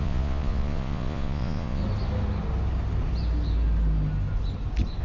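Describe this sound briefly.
Street traffic with a low rumble throughout.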